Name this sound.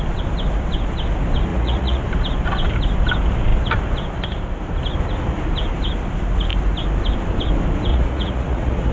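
sparrow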